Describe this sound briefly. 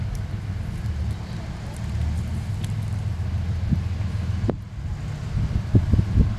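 T-34-85 tank's V-2 V12 diesel engine running as the tank drives and turns on grass, a steady deep drone with louder surges now and then.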